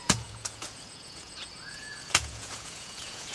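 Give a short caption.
Leaves and branches rustling, with several sharp snaps as sapodilla fruit are pulled off by hand. Birds chirp intermittently, and a steady high tone runs in the background.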